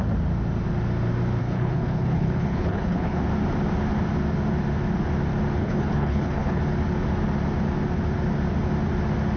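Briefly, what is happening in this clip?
Can-Am Outlander ATV engine running steadily under way, its pitch shifting up and down a few times, over a steady rush of noise.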